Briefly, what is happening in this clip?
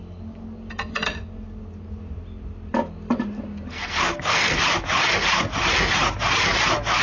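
Handsaw cutting a palm-wood axe-handle blank clamped in a vise: runs of quick back-and-forth strokes with short pauses between.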